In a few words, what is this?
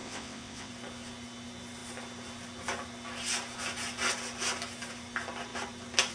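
rustling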